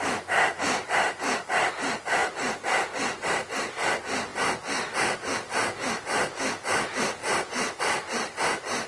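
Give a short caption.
Breath of fire: rapid, forceful breathing through the nose in a quick, even rhythm of short breaths, each exhale pumped out by the navel and diaphragm.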